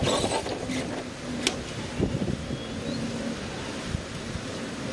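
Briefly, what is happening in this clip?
Wind buffeting the microphone, under the low whine of a radio-controlled scale rock crawler's electric motor and gears as it crawls, changing pitch with the throttle.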